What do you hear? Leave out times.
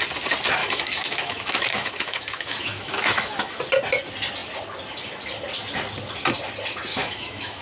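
Metal spoon and utensils clinking, knocking and scraping against a stainless steel mixing bowl.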